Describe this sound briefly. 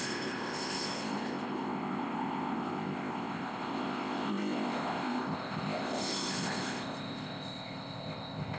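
DC Streetcar tram running along a street on its rails, the rumble swelling and easing as it passes.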